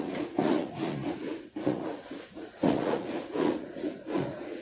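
Whiteboard duster wiping marker off a whiteboard: repeated back-and-forth rubbing strokes, about two a second, faint.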